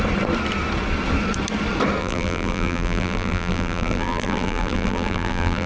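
Bosch Performance Line CX mid-drive motor of an e-mountain bike whining steadily under pedal assist on a climb, over a low rumble from the trail and wind. A few sharp clicks and knocks from the bike over rough ground come about half a second and two seconds in.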